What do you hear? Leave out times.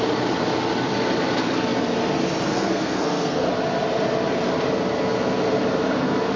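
A 1971 Mattison 20" x 72" hydraulic reciprocating surface grinder with a 50-horsepower spindle, running under power: a steady mechanical hum with a steady pitched tone through it.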